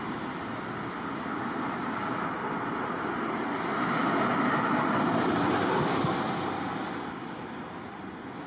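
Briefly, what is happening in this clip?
Road traffic passing on a wet street.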